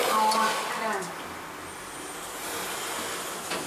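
Kone EcoDisc elevator car setting off upward after a floor button press: a quiet, steady running hum in the cab with a thin high whine about two seconds in.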